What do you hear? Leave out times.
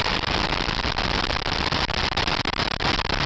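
Motorcycle being ridden at steady road speed, heard from an onboard camera: a loud, unbroken rush of engine and wind noise.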